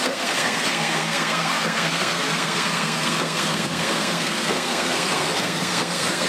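Union Pacific Challenger 4-6-6-4 steam locomotive making a loud, steady rushing noise with a low, even hum under it.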